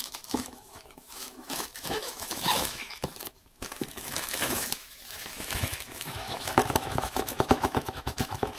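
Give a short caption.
Clear plastic shrink-wrap crinkling and tearing as it is peeled off a cardboard product box, on and off, with the box being handled and shifted.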